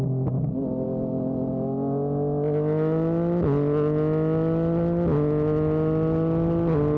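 Yamaha MT-09's three-cylinder engine through a Yoshimura R55 slip-on exhaust, accelerating under load with its pitch climbing. It shifts up three times, about three, five and six and a half seconds in, each shift dropping the pitch before it climbs again.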